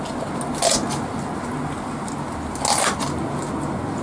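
Poultry shears snipping through a raw chicken's rib bones along the backbone: one crunchy snip about a second in and a quick double snip about three seconds in.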